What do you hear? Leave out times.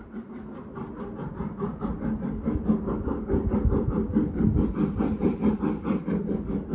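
Steam locomotive working hard with a train of coaches, its exhaust chuffing in a fast, even beat.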